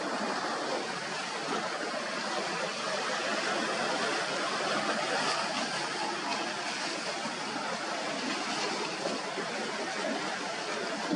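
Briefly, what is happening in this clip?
Steady rush of churning seawater, waves and wakes splashing.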